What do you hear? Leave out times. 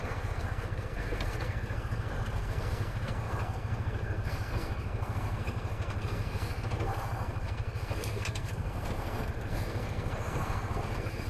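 ATV engine running while riding a trail.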